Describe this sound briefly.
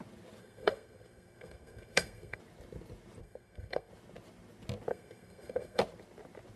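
Hard plastic fingerboard ramp pieces knocking and clicking as they are pressed and fitted together by hand.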